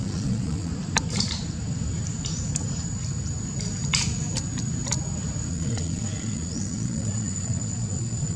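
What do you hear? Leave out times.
Outdoor ambience: a steady high insect drone over a low, even rumble.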